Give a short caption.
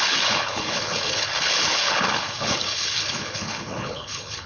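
Soapy sponge squeezed and pressed in a basin of thick suds: wet squelching and sloshing.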